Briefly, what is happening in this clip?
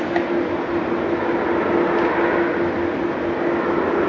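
A steady machine-like hum with a constant low tone, starting abruptly after a brief moment of dead silence.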